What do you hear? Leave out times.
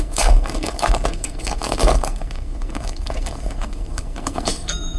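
Shiny foil wrapper of a trading-card pack crinkling and tearing as it is ripped open by hand.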